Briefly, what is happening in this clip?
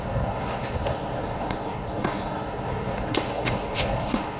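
Tennis ball being hit with racket strings and bouncing on a hard court during a rally.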